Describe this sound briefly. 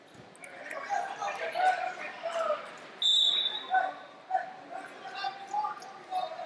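Voices shouting and calling out across a large, echoing hall, with short shrill blasts of a referee's whistle.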